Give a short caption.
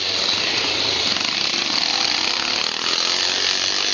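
The 441 BSA Metisse's single-cylinder four-stroke engine running loud and continuously under race throttle, heard from on board the motorcycle, with the level dipping briefly a few times.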